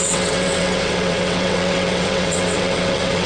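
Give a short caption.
AOYUE 852A hot-air rework station running while it reflows solder paste: a steady motor hum under the hiss of air from the hot-air gun.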